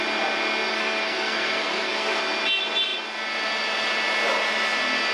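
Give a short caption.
Steady hum and whir of bakery machinery.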